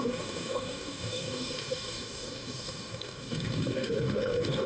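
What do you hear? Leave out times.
Scuba diver breathing through a regulator underwater: a high hiss on each inhale.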